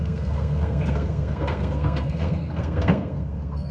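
Caterpillar hydraulic excavator's diesel engine running steadily, with scattered clanks and scrapes of the machine working rock and soil, and a louder knock about three seconds in.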